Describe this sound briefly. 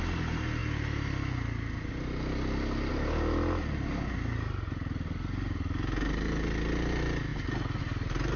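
2020 Kawasaki KLX300R's single-cylinder four-stroke engine running hard, its pitch rising and falling over and over as the throttle is opened and closed.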